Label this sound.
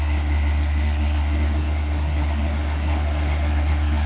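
truck engine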